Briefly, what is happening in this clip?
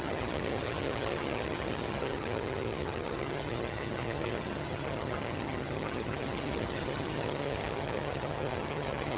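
Loaded freight cars (covered hoppers, boxcars, tank cars and gondolas) rolling past close by: a loud, steady rumble and rattle of steel wheels on the rails.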